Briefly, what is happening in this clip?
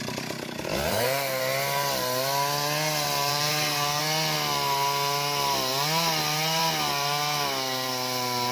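Two-stroke chainsaw cutting wood at high revs, its engine note dipping briefly and picking up again several times.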